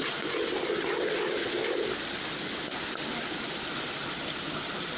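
Wooden pestle knocking in a wooden mortar, a few separate sharp knocks, with a low droning hum in the first two seconds and a faint steady hiss behind.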